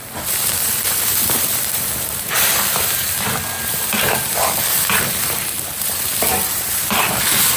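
A metal spatula stirring a wok of thin rice porridge with cabbage and cured meat boiling over a wood fire: a steady hiss of boiling with repeated scrapes and clicks of the spatula against the pan.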